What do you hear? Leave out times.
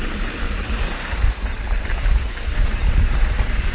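Heavy wind noise on the microphone over the rattle and rolling of a mountain bike descending dirt singletrack.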